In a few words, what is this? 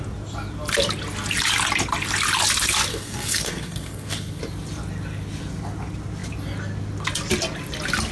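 water tap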